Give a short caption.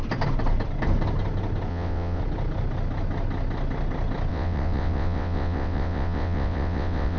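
Semi-truck diesel engine starting up and settling into a steady idle.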